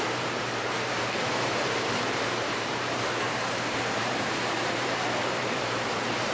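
Gentle ocean surf: small waves washing onto a beach in a steady, even hiss with no distinct breaks.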